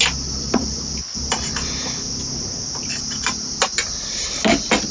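Steel fork scraping and clinking on stainless-steel dishes as curried pork is served onto rice, with scattered light clicks and one louder knock about four and a half seconds in. Crickets chirp steadily in the background.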